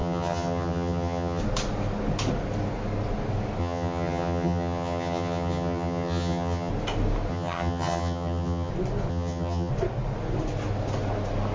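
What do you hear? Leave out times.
Hot air rework station blowing steadily while heating a phone's circuit board, under a low mains hum, with scattered small sharp clicks of tools on the bench.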